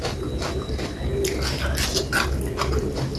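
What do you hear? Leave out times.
Chewing and mouth sounds of someone eating chicken biryani: soft wet smacks and clicks of the lips and tongue.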